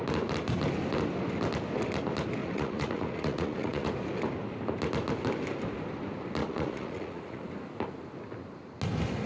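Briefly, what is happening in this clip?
A fireworks display going off in rapid succession: a continuous barrage of pops, bangs and crackles.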